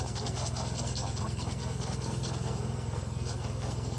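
Mite-wash jar of two plastic bottles joined by a screen, holding bees in windshield washer antifreeze, shaken vigorously by hand: liquid sloshing in a rapid, even rhythm. This is a varroa mite wash, the fluid rinsing mites off the bees so they drop through the screen into the bottom bottle.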